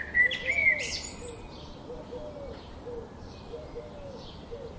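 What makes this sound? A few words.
bird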